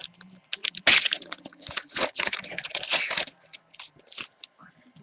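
Foil wrapper of a basketball trading-card pack crinkling and tearing as it is opened by hand. There is a dense run of crackling from about a second in to past the middle, then a few scattered crinkles.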